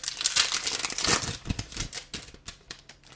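Foil wrapper of a hockey card pack crinkling as the pack is opened and the cards are pulled out. It is dense for about the first two seconds, then thins to a few faint crackles.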